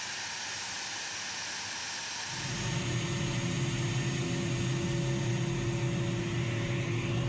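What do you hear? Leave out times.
A-10's General Electric TF34 turbofan engines running on the ground: a steady whine and rush of air, heard close from the open cockpit.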